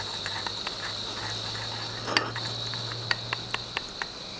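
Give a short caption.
Small glass dab rig being inhaled through without a carb cap.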